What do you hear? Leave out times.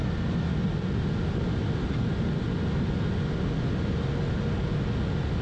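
Steady low rumbling noise with a few faint steady tones above it and no distinct events.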